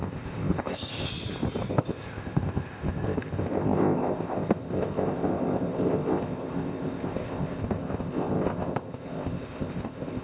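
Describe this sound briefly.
Continuous rush of wind and road noise from riding a motorbike in traffic.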